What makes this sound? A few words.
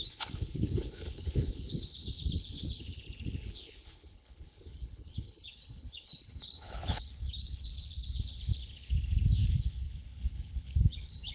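bird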